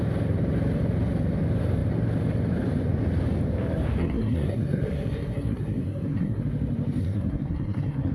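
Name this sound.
motorcycle engine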